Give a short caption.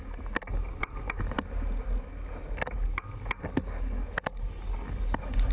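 A bicycle ridden fast across a smooth indoor floor: a steady low rumble with frequent sharp rattles and knocks.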